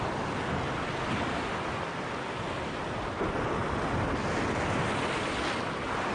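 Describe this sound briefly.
Sea surf breaking and washing over shoreline rocks, a steady rush that swells a little now and then.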